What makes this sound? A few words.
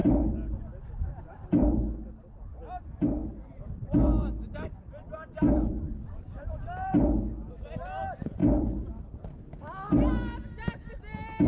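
drum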